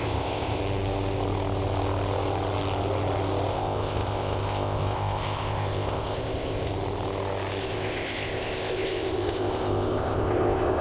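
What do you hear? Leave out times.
Helicopter hovering low overhead while lifting a sling load, its turbine and rotor blades giving a loud, steady drone.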